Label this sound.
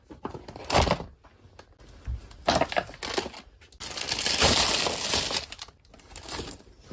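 plastic packaging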